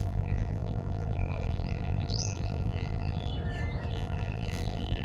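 Small birds chirping and twittering in quick short notes. A brighter falling note comes right at the start and another about two seconds in. Underneath runs a faint steady hum.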